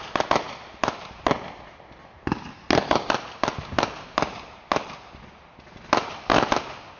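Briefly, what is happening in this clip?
Fireworks display: aerial shells bursting in a rapid series of sharp bangs, bunched in volleys, each trailing off briefly.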